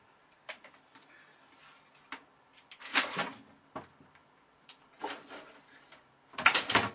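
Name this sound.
knocks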